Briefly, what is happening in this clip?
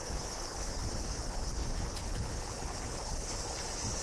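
A steady, high-pitched chorus of insects, with a low rumble of wind on the microphone underneath.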